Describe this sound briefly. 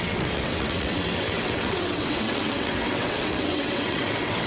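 Freight cars of a CSX mixed manifest train, tank cars and boxcars, rolling steadily past: a continuous rumble and clatter of steel wheels on the rails, with thin high squeals from the wheels now and then.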